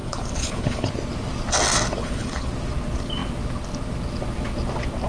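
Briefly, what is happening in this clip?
A person chewing and slurping noodles off a fork.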